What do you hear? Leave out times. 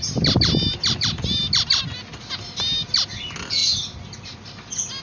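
Zebra finches calling.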